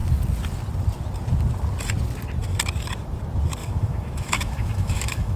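Small hand tools scratching and clicking in loose soil as tubers are dug by hand: about half a dozen short, irregular scrapes over a steady low rumble.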